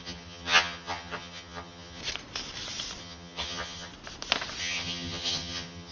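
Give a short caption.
A sheet of paper being folded by hand into a paper airplane: fingers rubbing and creasing the folds, making repeated papery swishes with sharp crackles and taps.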